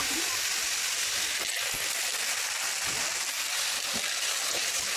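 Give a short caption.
Food sizzling in a hot metal wok while a metal ladle stirs it, with frequent clicks and scrapes of the ladle against the pan. The sizzle surges louder a few times as ingredients go in.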